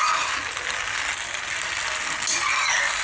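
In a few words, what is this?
stirring pan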